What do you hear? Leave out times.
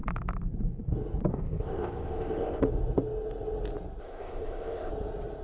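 Bicycle rolling slowly over cobblestones.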